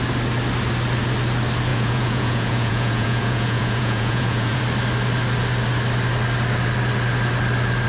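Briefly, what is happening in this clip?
Case IH Axial-Flow combines running steadily in the field.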